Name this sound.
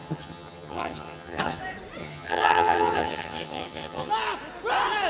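voices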